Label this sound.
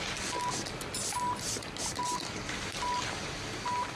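heart monitor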